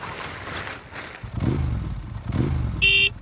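Motor scooter engine revving twice, each rev rising and falling in pitch, after a short stretch of steady hiss. Near the end its horn gives two short beeps, the second briefer.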